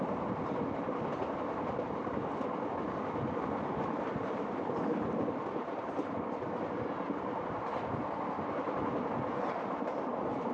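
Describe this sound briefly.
Janta Express passenger coach running at speed, heard from its open doorway: a continuous rumble and rattle of wheels on the track.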